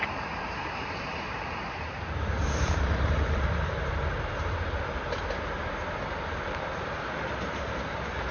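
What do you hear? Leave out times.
Canadian National diesel freight locomotives rumbling as they pull a train slowly toward and past.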